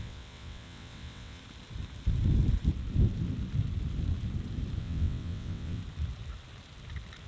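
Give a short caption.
Tomato and pepper stew sizzling and simmering in a large wok-shaped steel pan over a fire, a steady hiss with a few faint scraping clicks.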